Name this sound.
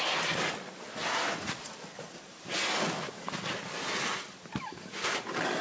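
crawling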